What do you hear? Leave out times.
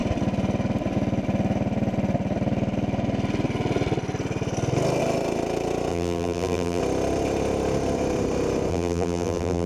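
Governor-deleted Tillotson 212 single-cylinder engine on a minibike running at full throttle, with wind rushing over the microphone.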